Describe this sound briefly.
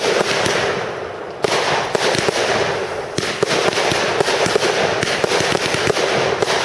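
Aerial fireworks display: shells bursting overhead in quick succession, a dense run of bangs and crackling.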